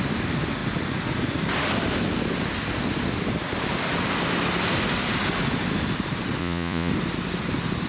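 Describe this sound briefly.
Honda CB500X motorcycle running on the move.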